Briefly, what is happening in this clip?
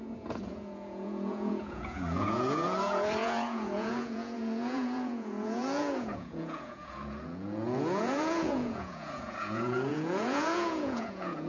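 Lamborghini Huracán V10 revving up and falling back over and over while the car drifts in circles, its rear tires squealing and smoking.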